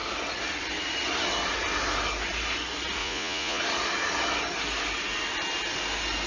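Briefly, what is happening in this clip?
Handheld hair dryer running steadily while blow-drying long hair over a round brush.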